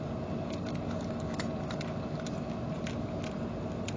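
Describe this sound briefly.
Several cats crunching dry kibble from plastic trays: irregular sharp crunches and clicks, over a steady low droning hum.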